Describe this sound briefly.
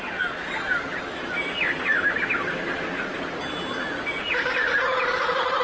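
Birds calling: a quick series of short, sweeping chirps.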